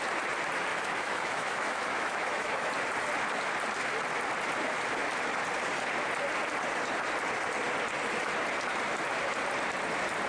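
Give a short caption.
A large audience applauding steadily.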